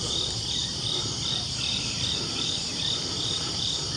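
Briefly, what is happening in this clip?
Pre-dawn insect chorus.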